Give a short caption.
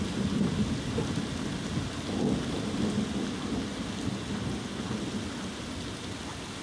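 Steady rain falling, with thunder rumbling through it in several rolls.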